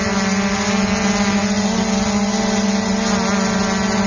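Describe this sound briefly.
Hubsan H109S quadcopter's motors and propellers running in flight, heard close up from the drone's own camera: a loud, steady buzzing hum with a whine of overtones.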